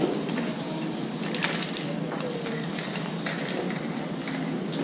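Aerosol spray paint cans hissing in short, broken bursts as a wall is filled in, over steady street noise, with a sharp click about one and a half seconds in.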